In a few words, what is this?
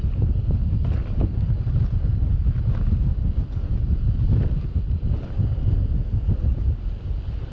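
wind noise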